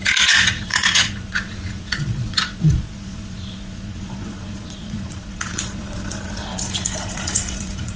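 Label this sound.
pouring liquid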